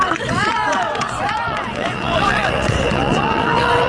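Soccer players and people along the sideline shouting and calling out during play, several voices overlapping.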